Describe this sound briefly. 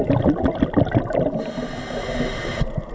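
Underwater sound at a coral reef.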